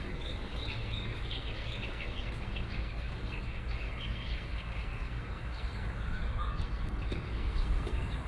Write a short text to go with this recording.
in the morning, birds sound, traffic sound, Chicken cry